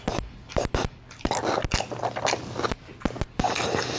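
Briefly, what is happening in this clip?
Close-miked chewing of a spicy mouthful of kimchi and chili: wet mouth clicks and smacks with some crunching, coming irregularly.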